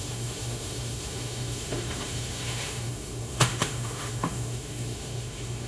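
Turkey burgers sizzling in a frying pan, a steady hiss over a steady low hum. A sharp clink about three and a half seconds in, followed by a couple of softer ones.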